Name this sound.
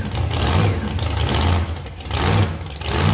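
car engine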